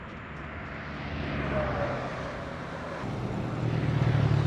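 Road traffic: a vehicle passes, loudest about one and a half seconds in. Then a low engine hum of approaching motorcycles grows louder near the end.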